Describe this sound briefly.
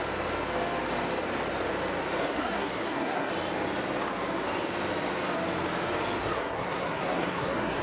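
Liebherr R 944 C tunnel excavator working the rock face: a loud, steady grinding din over a low engine hum.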